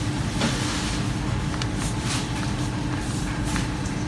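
Steady low machine hum of a supermarket, with a faint constant drone and a few light clicks and rustles scattered through.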